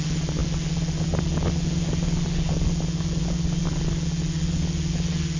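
Multirotor drone's motors and propellers whirring at a steady pitch, heard through the camera slung beneath it, over a steady hiss.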